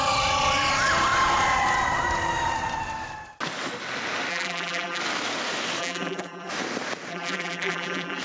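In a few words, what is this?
siren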